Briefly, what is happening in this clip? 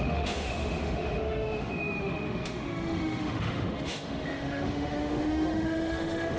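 EMD GP60 diesel locomotive rolling slowly past, its two-stroke V16 engine running low and steady.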